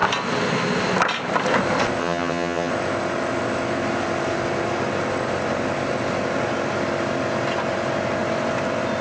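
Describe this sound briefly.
MS Maschinenbau sawmill line running: the motors, conveyors and circular saw blades give a loud, steady mechanical hum with a constant tone.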